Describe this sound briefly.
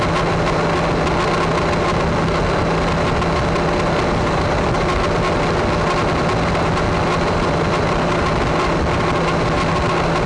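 Car cruising at steady highway speed: a constant engine drone under loud, even road and wind noise, with no change in pace.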